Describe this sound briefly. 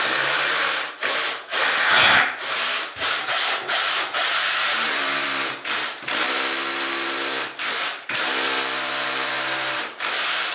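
Power drill with a masonry bit boring through pre-drilled holes in a timber batten into the masonry wall behind, in short bursts with many brief pauses.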